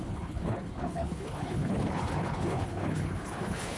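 Open-sided safari ride truck driving along, with steady engine and road noise.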